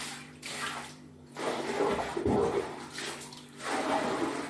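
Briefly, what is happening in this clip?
A tiled bathroom floor being washed by hand: water splashing and sloshing as a wet cloth scrubs the tiles, with a few knocks as the bucket and brush are handled, over a steady low hum.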